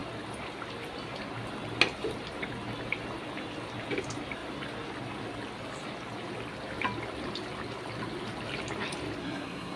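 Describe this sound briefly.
Potato cutlets frying in hot oil in a kadai.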